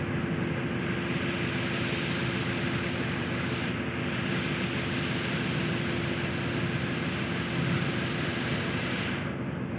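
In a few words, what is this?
machinery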